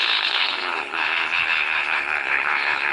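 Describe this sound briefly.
A person blowing fart noises with the lips: a short raspberry.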